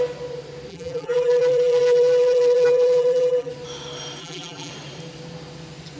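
Electric forklift's hydraulic pump motor whining at one steady pitch while the hydraulics are worked. It breaks off for about a second near the start, runs again for over two seconds, then cuts off sharply. A lower steady hum continues underneath.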